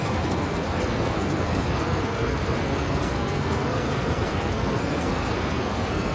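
High-speed rapier looms weaving: a loud, steady, dense mechanical clatter from several machines running at once.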